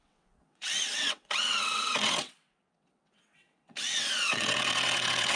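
Cordless drill driving screws into treated lumber: three runs of the trigger, the last the longest. At the start of each run the motor's whine drops in pitch as the screw bites and loads it, then it holds steady.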